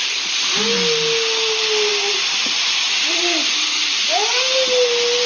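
A young child's voice making two long, drawn-out sounds, each held for over a second and slowly falling in pitch, with a short sound between them, over a steady hiss.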